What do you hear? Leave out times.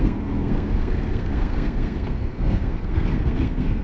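Heavy wind buffeting on the microphone of a motorcycle riding at speed, with the KTM 990 SMT's V-twin engine running steadily underneath.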